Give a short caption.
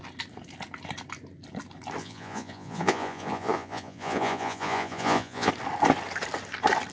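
A dog eating soft food of rice and shredded chicken from a bowl.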